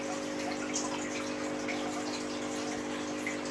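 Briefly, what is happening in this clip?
Water trickling and dripping in a small aquarium, with scattered little splashes over a steady low hum.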